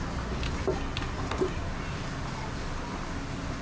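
A few light metallic clinks from a metal spatula tapping a steel plate of fried meat, the clearest about a second in and again half a second later, over a steady low background rumble.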